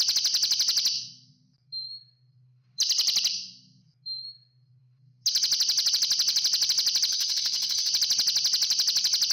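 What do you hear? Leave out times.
Songbird-training recording of a small songbird: brief high chirps alternating with loud, fast rolling trills.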